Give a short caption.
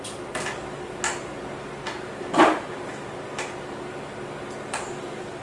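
Light clicks and taps of metal game tweezers against the plastic Operation board, about a dozen scattered ticks as a piece is worked at.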